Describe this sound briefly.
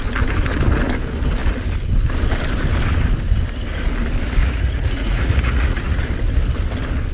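Mountain bike descending a dirt flow trail: steady wind rush over the action camera's microphone and tyres rolling on dirt, with scattered rattles and knocks from the bike over bumps.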